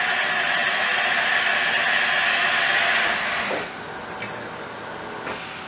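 Haas EC-2000 automatic tool changer cycling: a loud, steady mechanical whir that drops in level about three seconds in as the double-ended changer arm swings, with a sharp clunk near the end.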